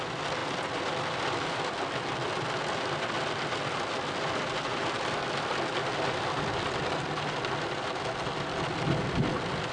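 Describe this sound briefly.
Steady rain falling in a thunderstorm.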